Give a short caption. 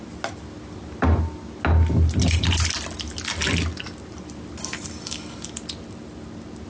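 Ramen noodles and soup poured from a pot into a ceramic bowl.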